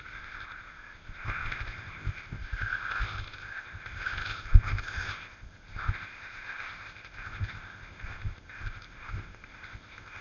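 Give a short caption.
Skis hissing and scraping over hard, chopped-up piste snow during a downhill run, swelling and fading with each turn, while wind buffets the camera microphone in uneven gusts.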